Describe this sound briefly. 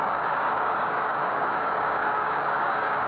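Syma X8C quadcopter's motors and propellers buzzing steadily in flight, heard close up from a camera mounted on the drone itself, with a faint steady whine over the hum.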